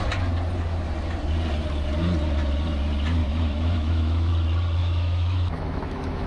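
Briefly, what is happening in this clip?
Off-road race vehicles' engines running hard, their pitch rising and falling as they rev and change gear.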